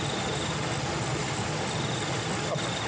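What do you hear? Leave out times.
Insects calling.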